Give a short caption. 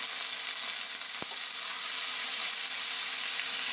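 Sliced onions and green chillies frying in oil in a wok: a steady sizzle with scattered pops and crackles.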